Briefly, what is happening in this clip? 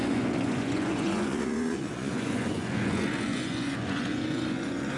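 Several supermoto motorcycle engines running on a race track, overlapping into a continuous drone, their pitch repeatedly rising and falling as the riders brake for corners and accelerate out of them.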